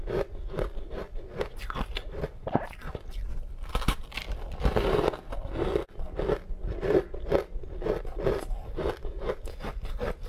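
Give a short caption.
Close-miked biting and crunching of green-coloured frozen ice blocks, with dense crackling and cracking as the frozen chunks are chewed, bite after bite.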